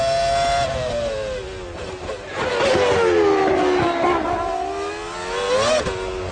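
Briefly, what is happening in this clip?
BAR-Honda Formula One car's V10 engine running at high revs.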